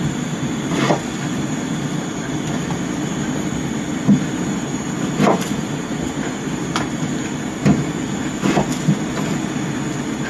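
Kitchen knife cutting sweet potato into chunks in the hand, with about seven short sharp knocks at irregular gaps as the blade cuts through and pieces drop into a plastic basket. A steady low hum runs underneath.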